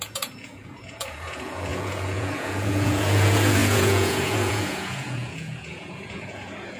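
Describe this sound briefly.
A motor vehicle passing by.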